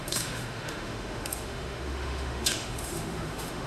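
Close-miked chewing of a sesame-coated cake: wet, squishy mouth sounds with sharp crackles about a third of a second in and again near three-quarters of the way through.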